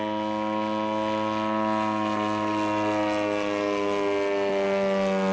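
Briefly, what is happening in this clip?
Engine and propeller of a half-scale radio-controlled Fokker D.VI model biplane droning in flight. The pitch slowly rises.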